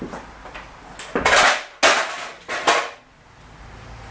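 Clatter of hard objects being handled: a few loud, sudden clatters and knocks between about one and three seconds in, with fainter ticks before them.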